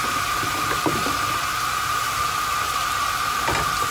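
Minced meat sizzling in oil in a frying pan, a steady hiss, with two light knocks of a utensil against the pan, about a second in and near the end.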